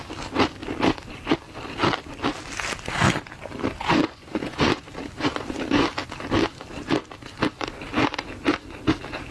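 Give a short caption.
Ice being bitten and chewed close to the microphone.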